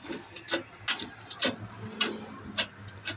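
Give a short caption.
Hand ratchet wrench clicking as a bolt is loosened.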